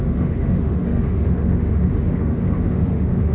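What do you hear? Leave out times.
Steady low engine and road noise of a moving vehicle, unchanging throughout.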